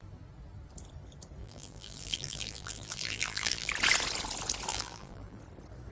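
Boiled green peas and their cooking water poured from a glass bowl into a food processor bowl: a few clinks about a second in, then a spattering, splashing pour that builds to its loudest about four seconds in and stops about a second later.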